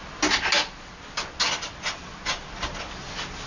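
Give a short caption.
Stainless steel panels and wire rack of a Uniflame firewood grill solo clinking and clattering as they are slotted together and set on a steel tray, in scattered clusters of sharp metallic clicks.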